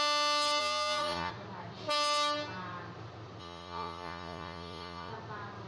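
Diesel locomotive horn sounding a long blast that ends about a second in, then a short second blast, over the idling engine: the signal that the express is about to depart.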